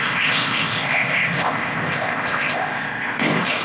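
Water pattering and trickling steadily, with scattered small drips, and one sudden loud knock near the end.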